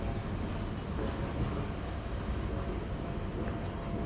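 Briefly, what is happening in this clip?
Steady outdoor background rumble, low and even, with a faint steady hum over it.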